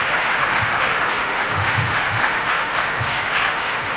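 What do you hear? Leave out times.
Audience applauding.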